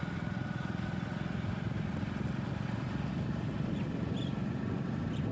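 Motorcycle engine running steadily while riding along a village road, heard close up from on the bike as an even, fast engine pulse.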